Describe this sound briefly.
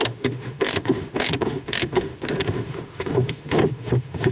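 A screwdriver turning out a Torx 20 screw in a car's plastic roof-light housing: a run of irregular clicks.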